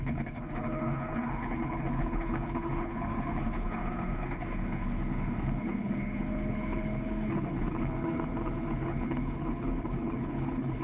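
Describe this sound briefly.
Mazda MX-5 Miata's four-cylinder engine heard from inside the cabin, running hard at speed over road and wind noise.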